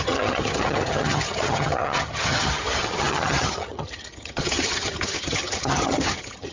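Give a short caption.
Cardboard shipping box being handled and opened, its flaps rubbing and scraping in irregular strokes, and the plastic shrink-wrap on the box inside crinkling as it is lifted out.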